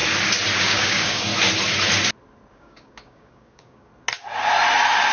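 A handheld shower spraying water steadily, cutting off about halfway through. After a short near-silence with a few faint clicks, a hair dryer switches on and runs steadily with a whine.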